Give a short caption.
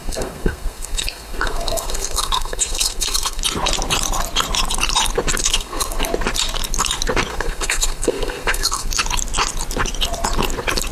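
Close-miked chewing of gummy candies.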